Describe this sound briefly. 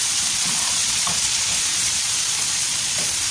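A tomato and carrot mixture sizzling in a frying pan as it cooks down: a steady hiss dotted with small pops and crackles.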